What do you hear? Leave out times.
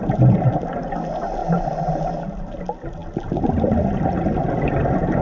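Scuba breathing heard underwater through the regulator.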